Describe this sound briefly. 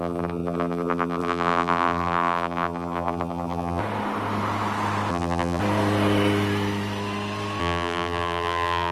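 A 2009 Pierce Velocity fire engine's siren approaching.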